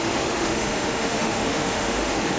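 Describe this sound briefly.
Gypsum board production line running: a loud, steady machinery noise with a faint steady hum, with no distinct knocks or strokes.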